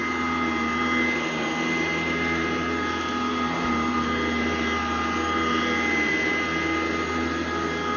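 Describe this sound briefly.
Sanitaire SC899 commercial upright vacuum cleaner running steadily as it is pushed over carpet.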